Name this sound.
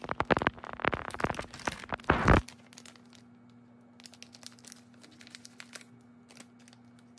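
plastic bag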